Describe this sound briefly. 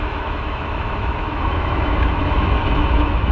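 Motorcycle riding, with engine rumble and wind and road noise on the on-board microphone.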